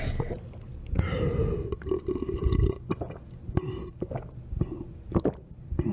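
A man making guttural, burp-like croaks and gagging noises in his throat, with wet clicks, as if trying to hack up a fish bone stuck there. The longest croak comes about a second in and lasts a few seconds, with shorter ones near the end.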